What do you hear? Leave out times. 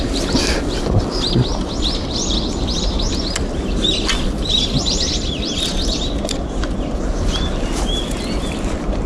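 Small birds chirping and twittering in quick runs of high notes over a steady low background rumble.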